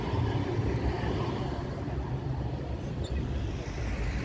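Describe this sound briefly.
An Amsterdam tram passing close by on its street track.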